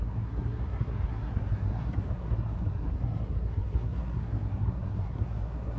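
Steady low rumble of a car driving at road speed, engine and tyre noise heard from inside the cabin, while passing through a road tunnel.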